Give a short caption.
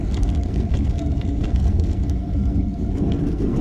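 Riding noise from a mountain bike on a dirt trail: wind rumbling on the microphone over the crunch and rattle of knobby tyres on dirt and gravel. It turns quieter briefly.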